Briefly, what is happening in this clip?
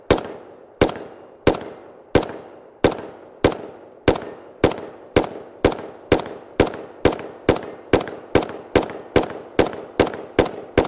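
FN FNC 5.56×45 mm rifle fired as single shots, about thirty in a row, each a sharp crack with a short ringing tail.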